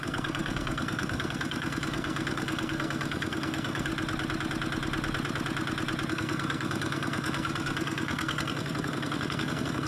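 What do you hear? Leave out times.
Kubota RT155 two-wheel tractor's single-cylinder diesel engine running with a steady knocking beat as it works its drive wheel through deep mud.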